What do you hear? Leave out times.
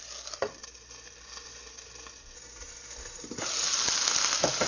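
Rice-paper-wrapped ground pork patties frying in oil in a nonstick pan.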